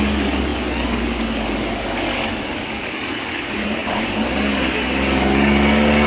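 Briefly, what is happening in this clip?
A motor vehicle's engine running with road noise, heard from inside the cab while driving.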